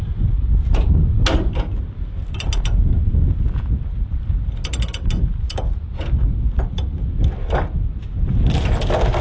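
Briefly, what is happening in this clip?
Heavy steel tie-down chain clinking and clanking against steel as it is handled and hooked onto a bulldozer.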